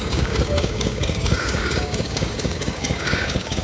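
Footsteps of a person walking along a dirt field path, with low rumble on the microphone.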